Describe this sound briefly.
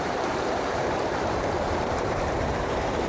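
Steady rush of a river running over rocks and riffles, an even unbroken water noise.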